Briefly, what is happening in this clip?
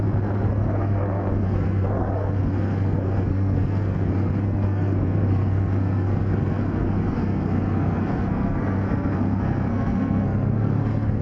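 A motorboat's engine running steadily at cruising speed, a constant low drone, with wind buffeting the microphone.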